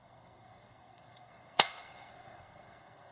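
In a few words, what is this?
outdoor ambience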